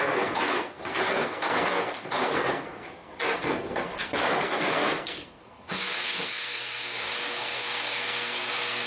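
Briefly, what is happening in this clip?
Snap-on YA2225 plasma cutter with an Alpha 3A air torch cutting a steel pickup tailgate.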